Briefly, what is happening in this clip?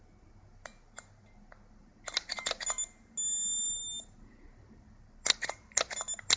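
Canon Speedlite flash units being fired again and again through a DIY flash switch.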